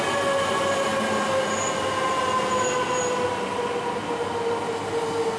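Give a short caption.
E5 and E3 Shinkansen coupled train pulling in at low speed, its traction motors whining in several tones that slowly fall in pitch as it brakes, over a steady rolling rumble of the wheels.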